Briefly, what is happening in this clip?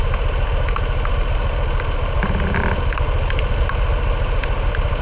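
Motorcycle engine idling steadily while stopped, with scattered sharp ticks over the steady hum.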